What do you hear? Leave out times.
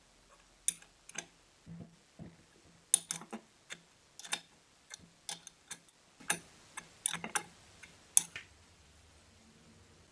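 Open-end wrench clicking on the bolts of a bench vise as they are tightened, in irregular sharp metallic clicks.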